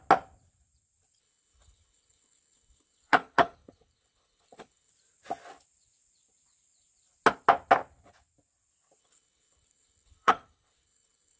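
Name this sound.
wood strikes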